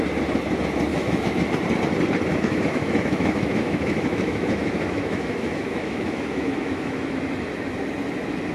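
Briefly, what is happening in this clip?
Air-conditioned coaches of the Garib Rath Express passing at speed.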